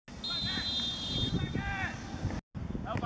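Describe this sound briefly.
Young boys' voices shouting on a football pitch.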